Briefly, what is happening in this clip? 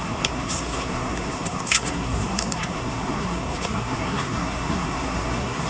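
Broasted (pressure-fried) chicken being torn apart by hand and chewed: scattered crisp crackles and clicks of the fried coating, over a steady low background hum.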